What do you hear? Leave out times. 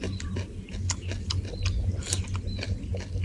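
A person chewing and biting into deep-fried chicken drumsticks: many short wet clicks and smacks of close-up eating over a steady low hum.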